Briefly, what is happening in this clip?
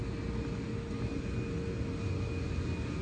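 Toyama Chihō Railway 10030-series electric train pulling slowly into the platform: a steady low rumble with a faint steady whine, growing a little louder as it draws alongside.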